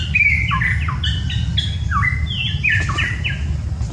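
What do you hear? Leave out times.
Wild forest birds chirping and calling in short scattered phrases.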